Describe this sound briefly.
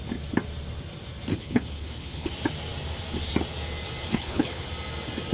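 Irregular small clicks and taps of parts being handled as a sleeve and lock ring are fitted by hand onto the piston of a vacuum brake booster, about a dozen in all, over a steady background hum.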